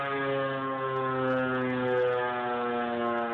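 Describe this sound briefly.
Emergency alarm siren wailing loudly.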